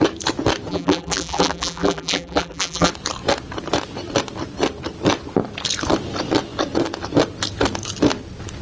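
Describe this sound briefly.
Close-miked chewing of a mouthful of crispy flying fish roe (tobiko).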